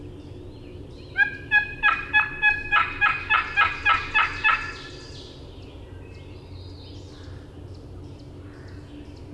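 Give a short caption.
Wild turkey calling.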